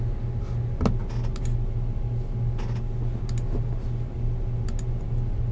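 Computer mouse clicks: a few sharp single and double clicks spread out about a second apart, over a low steady hum.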